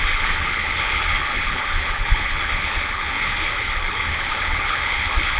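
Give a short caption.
Steady rush of wind on a helmet camera's microphone mixed with the rumble of tyres rolling fast over a gravel trail, with a few sharp bumps from the trail.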